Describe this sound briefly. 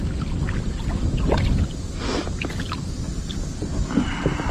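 A small bass splashing at the surface beside a kayak as it is reeled in and grabbed by hand: scattered splashes and knocks.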